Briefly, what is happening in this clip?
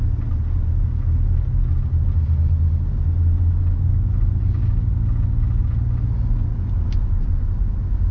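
Cabin sound of a Toyota Innova Venturer's 2.0-litre petrol four-cylinder under way: engine and road rumble.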